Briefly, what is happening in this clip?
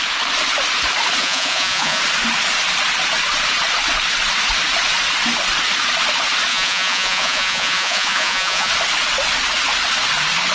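Small forest stream running, a steady rush of flowing water.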